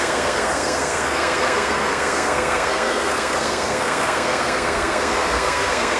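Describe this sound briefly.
Handheld gas torch burning with a steady hiss while it heats lead body solder on a car body panel.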